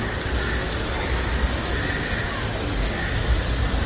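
Steady rushing outdoor background noise with a low rumble underneath; no single sound stands out.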